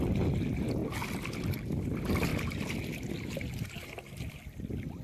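Shallow seawater sloshing and splashing, with wind buffeting the microphone in a continuous low rumble.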